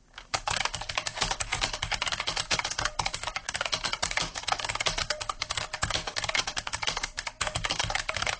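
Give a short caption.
Continuous typing on an IBM Model M15 Adjustable keyboard with buckling-spring switches.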